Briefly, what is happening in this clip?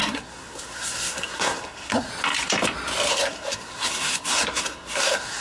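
Irregular metallic clicks, knocks and scrapes of hand tools working at a bellhousing bolt between the engine and transmission from under a Jeep, mixed with the shuffling of someone lying underneath. A few sharper knocks stand out.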